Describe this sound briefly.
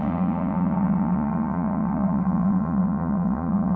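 A 38-inch Paiste Earth Year planet gong, tuned to C sharp (136.10 Hz), is kept ringing with a soft felt mallet. It gives a continuous wash of many overtones, strongest low down.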